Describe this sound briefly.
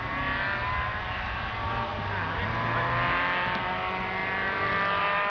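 Group N Vauxhall Astra GSi rally car's four-cylinder engine revving hard through the gears, its pitch climbing and dropping with each shift and swinging rapidly up and down through the corners.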